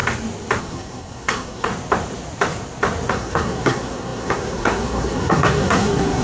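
Chalk tapping and clicking against a blackboard as equations are written: a run of sharp, irregular clicks, about two or three a second, coming closer together near the end.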